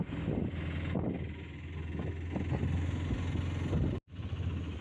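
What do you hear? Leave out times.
Auto-rickshaw engine running while riding, with rattles and knocks from the cab over the road and wind and road noise through the open side.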